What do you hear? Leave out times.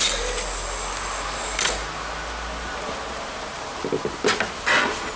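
Wooden craft sticks handled on a tabletop.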